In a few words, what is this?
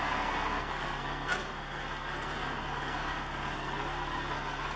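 fire truck engine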